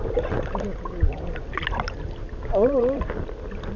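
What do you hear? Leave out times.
Water swirling and bubbling around a submerged camera, muffled and close, with scattered small clicks and knocks.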